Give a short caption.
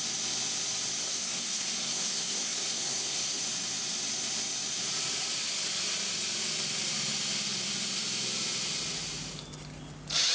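Cordless drill spinning a thin silver-steel rod against a bench grinder wheel, grinding a point on it.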